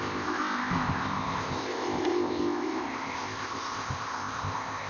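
Steady city street traffic hum with wind buffeting the phone's microphone, and a faint drone in the middle.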